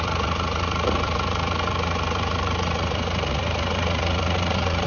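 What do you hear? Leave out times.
Isuzu Panther diesel engine idling smoothly after a rebuild with genuine Isuzu pistons and liners, without the 'rang-rang-rang' rattle it had on imitation pistons.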